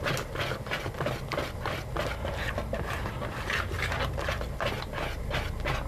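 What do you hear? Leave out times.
Thick, sticky spaetzle batter of flour, eggs and milk being beaten in a large bowl.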